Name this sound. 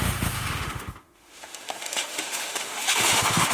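motorcycle engine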